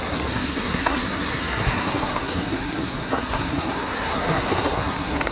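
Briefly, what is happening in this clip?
Wind noise and road rumble from a bicycle-mounted camera while riding, with scattered sharp clicks and rattles.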